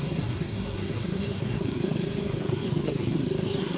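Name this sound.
engine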